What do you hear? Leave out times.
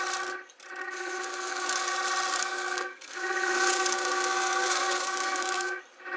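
Turning tool cutting the face of a large basswood platter spinning on a wood lathe: a loud rasping cut carrying a steady pitched tone.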